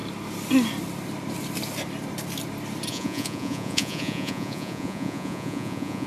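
A car driving: a steady low engine and road drone, with a few faint clicks.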